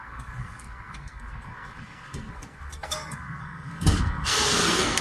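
Light clicks and taps of a metal drywall profile being held against a plasterboard ceiling. About four seconds in comes a sharp knock, then a cordless screwdriver drives a screw through the profile into the ceiling, a harsh whirring hiss near the end.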